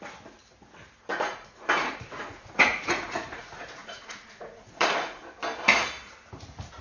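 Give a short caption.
Smooth Collie puppies' paws scrabbling on a wooden floor and knocking against wooden kitchen cabinets: irregular sharp clatters, about six of them, with softer scuffling between.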